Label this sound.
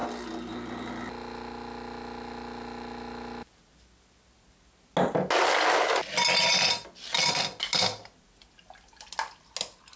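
dishes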